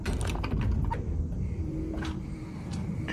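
Clicks, knocks and rattles of a realtor's lockbox being unlatched and its metal shackle slipped off a door knob, the strongest a knock just over half a second in.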